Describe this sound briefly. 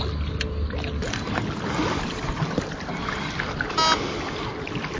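River water lapping against a rocky bank.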